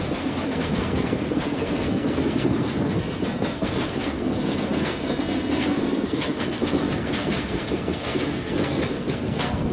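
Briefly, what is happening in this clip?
Wheels of a Stadler Class 777 electric unit rolling slowly past on depot track while it is being hauled, with a steady rumble and a clickety-clack of wheels over rail joints.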